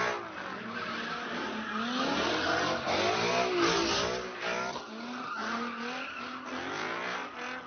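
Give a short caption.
A car doing donuts, its engine revving up and down over and over while the tyres squeal.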